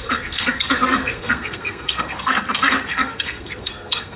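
Ducks quacking in short, repeated calls while feeding.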